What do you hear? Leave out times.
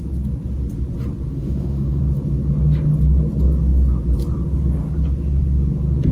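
Cloth hockey tape being wrapped by hand around the grip of a hickory golf club: faint rustling and small clicks of the tape and hands on the shaft.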